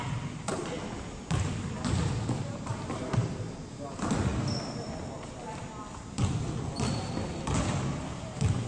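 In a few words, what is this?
basketball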